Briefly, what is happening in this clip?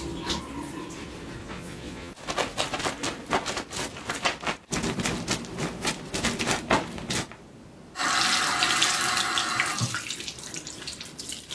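Bathroom tap running into a sink while a sisal soap net is wetted. Between the two runs of the tap, the soapy net is squeezed and rubbed in quick, irregular wet squishes.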